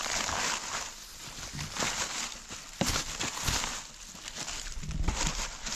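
Plastic bottles, wrappers and dry leaves rustling and crinkling in irregular swells as litter is gathered by hand into a plastic carrier bag, with a few sharp clicks.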